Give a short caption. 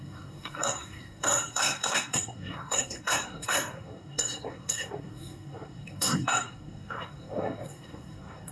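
Metal forks clinking and scraping against ceramic plates and bowls during a meal.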